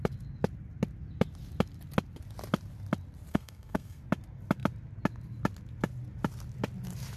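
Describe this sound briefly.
A blade chopping into green wood.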